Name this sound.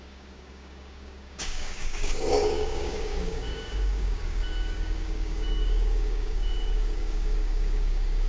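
car engine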